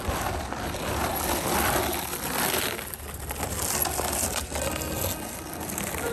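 Shark Wheel skateboard wheels on a surfskate rolling over rough asphalt and loose gravel, a continuous gritty rumble that swells twice in the middle as the board comes close, with a few sharp clicks of grit later on.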